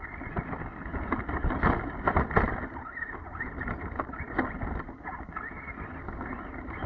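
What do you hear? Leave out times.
Traxxas E-Revo electric RC truck driving through snow, heard from a camera mounted on it: a steady rumble of chassis and tyres with the motor's whine rising and falling with the throttle.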